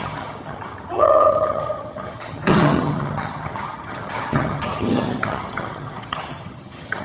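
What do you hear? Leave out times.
Table tennis rallies: the ball clicks sharply off the bats and the table in quick irregular runs, pausing between points.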